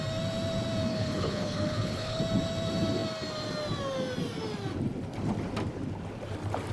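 Shimano Beastmaster 9000 electric fishing reel motor whining steadily as it winds a hooked hapuku up to the boat; its pitch sags from about three and a half seconds in and it stops about a second later. Low rumble of the boat and wind underneath.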